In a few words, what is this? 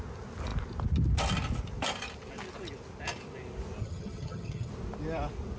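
honeybee swarm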